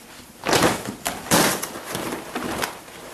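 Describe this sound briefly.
Whole sheep or goat leather hides rustling and swishing as they are handled and folded.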